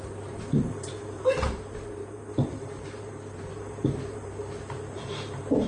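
About five separate dull knocks and thumps, a second or so apart, the last the loudest, over a steady low hum.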